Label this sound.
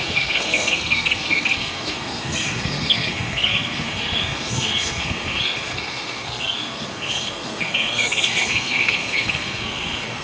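bird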